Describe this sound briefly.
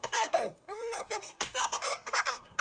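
Baby laughing: one bout of high, hiccuping chuckles and squeals after another, with short breaths between.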